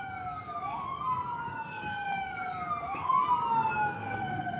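Emergency vehicle sirens wailing, two of them out of step: one sweeps slowly up in pitch while the other falls, each full rise and fall taking a few seconds.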